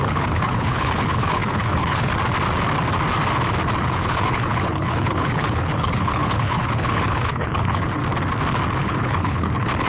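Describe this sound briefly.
Steady, loud rushing noise of a mountain bike descending a dirt forest track: wind buffeting the microphone over the rumble of tyres on the loose surface.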